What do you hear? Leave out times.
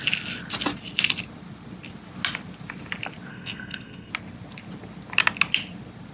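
Scattered light clicks and taps of a metal-tipped dotting tool against a small plastic mixing cup as resin is picked up.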